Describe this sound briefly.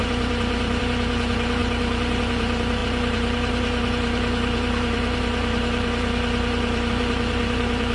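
Moffett truck-mounted forklift engine idling steadily.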